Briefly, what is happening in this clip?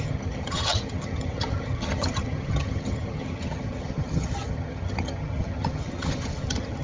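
Cardboard fan box being handled and opened: scattered taps, clicks and rustles of the cardboard.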